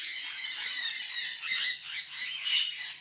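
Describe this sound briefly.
Aviary parrots, sun conures among them, giving shrill, repeated screeching calls in overlapping bursts.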